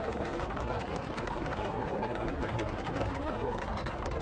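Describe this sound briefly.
Rushing wind and running noise of the Gatiman Express at speed, heard from a coach window with wind on the microphone.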